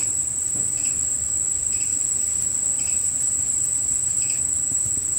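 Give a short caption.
A steady high-pitched insect drone, faint, with soft clicks and rustles from salting and hand-mixing fish in a plastic bowl.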